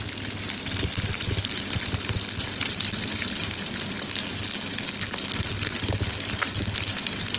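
Diced pork back fat sizzling in a frying pan as it renders into pork oil: a steady hiss dotted with many small crackling pops.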